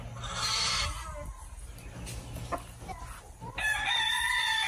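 A rooster crowing once: a single long, loud crow near the end.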